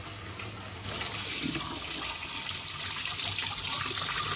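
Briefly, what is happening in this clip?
Water running from a tap into a sink.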